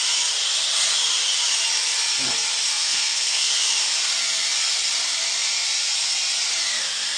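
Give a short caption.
A handheld power tool running steadily with a hiss, its high whine wavering up and down as the load changes.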